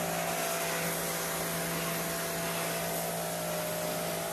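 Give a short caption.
Pressure washer running steadily: the machine's steady hum under the hiss of the high-pressure water jet spraying the motorcycle, rinsing degreaser and grime off the chain and sprockets.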